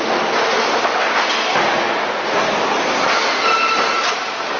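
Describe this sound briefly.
Block-making machine line running: wooden production pallets rattle and clank along the conveyor and pallet feeder over a steady machinery din.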